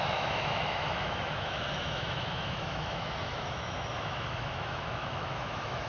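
Airbus A320 jet engines running at taxi power as the airliner rolls past: a steady low rumble with a jet hiss over it.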